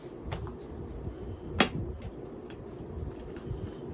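Paper banknotes and cash envelopes being handled and sorted, with a few light clicks and one sharper click a little under two seconds in.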